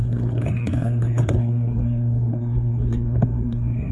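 Scissor tip scraping and ticking against the plastic shrink-wrap of a boxed AirPods case as the seal is cut, in faint scattered scrapes over a steady low hum.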